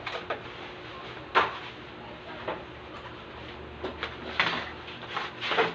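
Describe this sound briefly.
Dry scraping and rubbing of flour being scooped into a bucket, with many small clicks and a few louder knocks.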